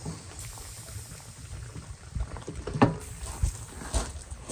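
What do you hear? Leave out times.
Sliced fruit tipped and scraped off a wooden cutting board into a pot of simmering lamb. A hiss rises as the fruit hits the hot liquid and slowly fades.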